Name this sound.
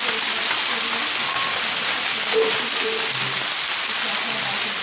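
rain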